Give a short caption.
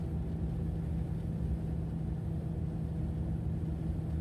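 Vehicle engine and road noise heard from inside the cab while cruising at highway speed: a steady low drone with an even hum.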